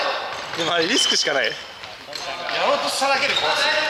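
Futsal being played on a wooden gym floor: the ball kicked and bouncing, sneakers squeaking, and players calling out in short bursts, with a lull about two seconds in.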